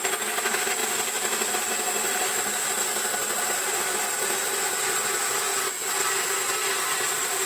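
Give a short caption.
Band saw running and cutting eucalyptus pallet boards along angled lines, with a steady high whine.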